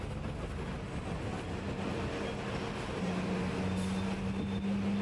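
Hong Kong double-decker tram running along the street, heard from the upper deck: a steady rumble of wheels on rails, with a low motor hum that settles into a held tone about three seconds in.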